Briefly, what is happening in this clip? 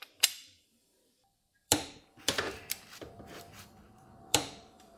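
Ratchet wrench turning a socket to tighten bolts on a brake caliper: a few light metal clicks.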